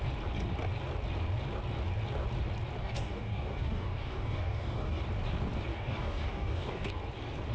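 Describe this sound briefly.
Wind buffeting the microphone of a bicycle rider's camera while riding at speed, a steady rushing noise.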